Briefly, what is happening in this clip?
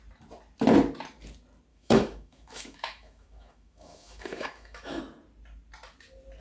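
Handling noise.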